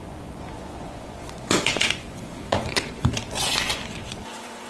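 Diagonal cutters snipping insulated wire leads: a few sharp snips close together about one and a half seconds in, then lighter clicks and a brief rustle as the cut wire is handled, and two more clicks near the end.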